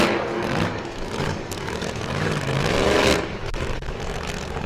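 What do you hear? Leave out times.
Monster truck engine revving hard in bursts of throttle.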